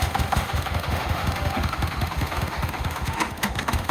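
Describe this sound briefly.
24-horsepower single-cylinder diesel engine of a three-wheeled công nông truck running at a steady low speed, a rapid even chugging of low thumps.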